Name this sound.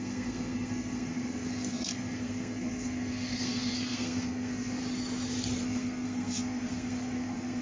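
soldering iron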